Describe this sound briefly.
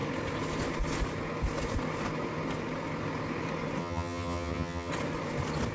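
Scattered knocks and clicks from a front-loading washing machine being loaded and set up, over a steady low hum.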